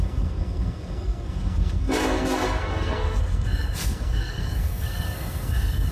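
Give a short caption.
EMD SD70ACe diesel-electric locomotive running with a steady low rumble, heard from the cab.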